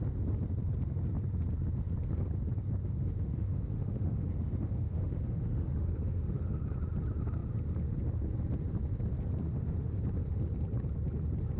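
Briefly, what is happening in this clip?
Gas turbine (turboshaft) engine of a street rail running under way: a continuous high whine over a heavy low rumble.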